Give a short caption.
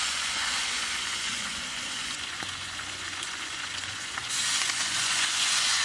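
Crocodile meat and green curry paste sizzling in a steel wok over a wood fire, stirred with a wooden spatula that scrapes and clicks against the pan.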